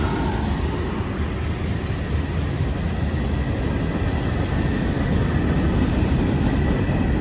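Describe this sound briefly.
Freight train of covered hopper cars rolling past: a steady rumble of steel wheels on the rails.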